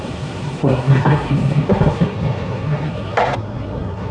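Tap water running into a stainless steel pot while peeled potatoes are rinsed in it, with several knocks and clinks of the pot and potatoes. About three seconds in there is a sharp metallic clink, and the hiss of the water drops away.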